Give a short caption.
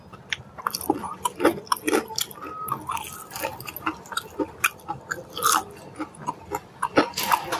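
Close-up eating sounds of crispy fried chicken wings being torn apart, bitten and chewed. Many sharp, irregular crackles and clicks of the crunchy coating, along with mouth sounds.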